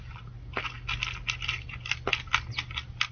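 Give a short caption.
A cat crunching dry kibble from a plastic tray.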